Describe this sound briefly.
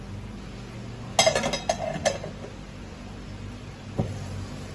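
Cookware clanking as a stainless steel pot and its lid are handled and moved on the stove, and a glass pan lid is lifted.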